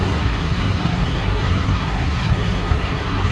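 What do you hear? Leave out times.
A boat engine running steadily, a constant even drone.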